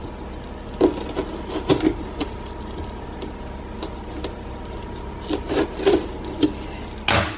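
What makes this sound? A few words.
knife cutting pumpkin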